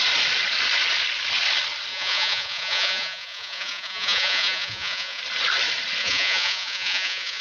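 Raw chicken pieces sizzling in hot oil in a wok, the hissing frying sound swelling and easing in uneven waves.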